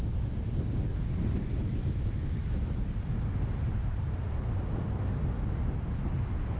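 Strong gusty wind buffeting the camera's microphone, a continuous low rumbling flutter over a steady rushing hiss.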